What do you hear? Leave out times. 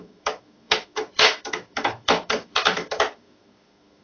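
Small magnetic metal balls clicking as stacks of them are pressed and snapped onto a flat sheet of balls: quick runs of sharp clicks.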